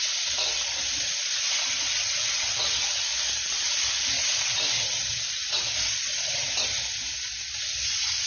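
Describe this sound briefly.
Shredded jackfruit frying in hot oil in a steel wok with garlic, ginger and dried prawns, a loud steady sizzle that starts suddenly as the jackfruit goes in. A metal spatula clicks and scrapes against the wok now and then as it is stirred.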